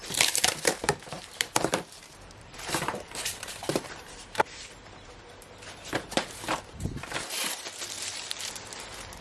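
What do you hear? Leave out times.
Unboxing a glass bathroom scale: a run of irregular knocks, scrapes and crinkles as the cardboard box is opened, the foam packing pieces are pulled out and the plastic-wrapped scale is handled and set against a wooden slatted table.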